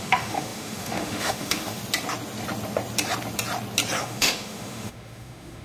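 Metal spatula scraping and clinking against a metal kadhai while stirring freshly added masala paste into onions and tomatoes frying in oil, over a steady sizzle. The clinks stop about five seconds in, leaving a fainter sizzle.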